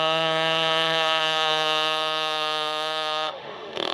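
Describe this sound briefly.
Brush-cutter engine driving an RC boat, running at high revs with a steady high-pitched whine.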